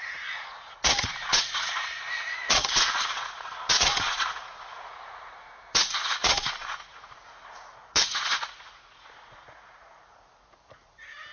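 Rifle fire at hogs: about eight shots, some in quick pairs, each trailing off in an echo. Near the end a long, steady squeal from a hit hog.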